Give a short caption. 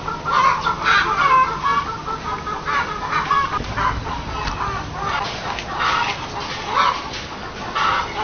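Chickens clucking repeatedly.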